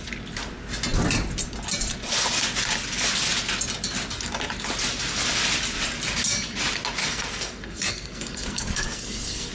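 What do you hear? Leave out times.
A small dog eating from a stainless-steel bowl set in a metal wire stand. The bowl clinks and knocks at irregular moments.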